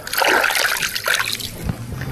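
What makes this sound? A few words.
fish splashing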